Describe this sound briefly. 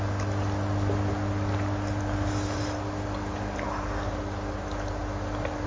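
A person chewing soft rolled egg (telur gulung) close to the microphone, with small faint mouth clicks, over a steady low hum.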